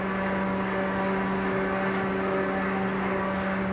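Steady low hum with fainter tones above it, typical of mains hum or shop equipment running.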